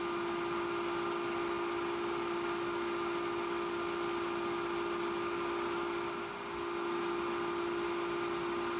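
Hayward variable-speed pool pump running at maximum speed in its priming mode, a steady hum with a high tone as it pulls water in to build suction. The level dips briefly about six and a half seconds in.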